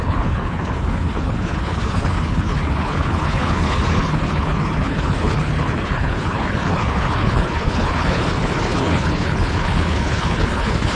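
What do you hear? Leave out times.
Steady road traffic on a busy city street.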